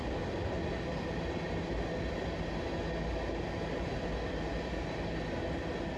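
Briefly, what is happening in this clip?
A freight train's Union Pacific covered hopper cars rolling past at steady speed: a loud, even rumble of steel wheels on rail with a faint high ringing tone over it.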